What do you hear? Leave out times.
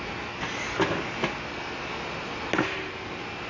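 Thick 80CrV2 steel chopper knife chopping into a wooden board.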